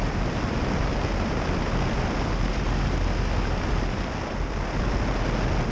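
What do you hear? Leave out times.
Steady wind rush on a camera mounted outside a Cessna 170 as it lifts off a grass strip and climbs, with the engine and propeller running at takeoff power underneath.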